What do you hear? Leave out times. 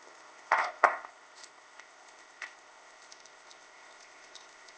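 Precision Torx T6 screwdriver backing small screws out of a BlackBerry Pearl's plastic housing.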